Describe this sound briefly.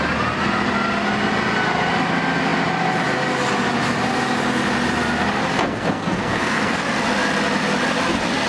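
Diesel engine of a XIAJIN XJ976H block-handler wheel loader running under load, its engine speed rising and falling as it handles a stone block.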